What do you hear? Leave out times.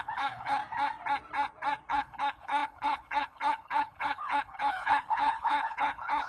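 Rooster giving a long laughing call.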